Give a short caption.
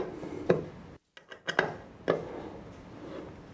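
Hex screwdriver undoing small screws on a metal camera tilting unit: scattered light metallic clicks and taps with bits of scraping as the driver and parts are handled.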